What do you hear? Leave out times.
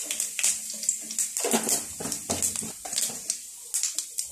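Cumin and mustard seeds crackling in hot oil in a pan.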